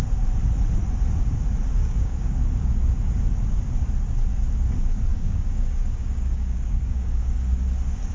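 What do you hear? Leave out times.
Steady low rumble of a car being driven: engine and road noise heard from the moving vehicle.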